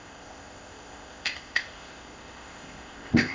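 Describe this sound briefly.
Plastic containers and a glass being handled and set down on a tabletop: a few light clicks and clinks.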